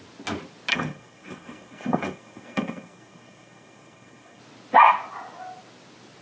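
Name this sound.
dog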